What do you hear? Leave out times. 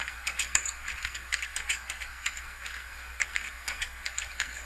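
Typing on a computer keyboard: a quick, irregular run of key clicks, over a faint steady low hum.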